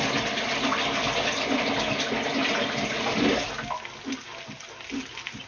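Kitchen tap running into the sink as hands wash under it, turned off a little over halfway through. After that the faint crackle of fish frying in oil in a pan is left.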